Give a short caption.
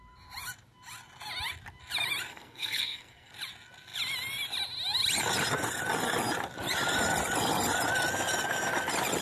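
Axial SCX24 micro RC crawler with an upgraded P90 motor.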